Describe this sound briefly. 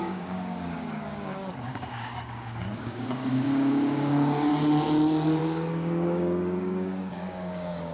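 Rally car engine revving hard through a cone course, its pitch climbing and dropping again and again with throttle and gear changes.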